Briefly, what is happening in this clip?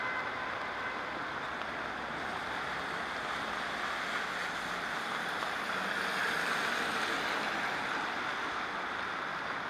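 Cars driving past on a rain-soaked street, their tyres hissing on the wet road, over steady rain. The hiss swells and fades as each vehicle goes by.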